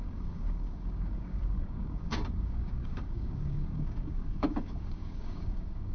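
Mitsubishi Fuso tour coach driving, heard from inside the cabin as a steady low engine and road rumble, with two sharp clicks or knocks about two and a half and four and a half seconds in.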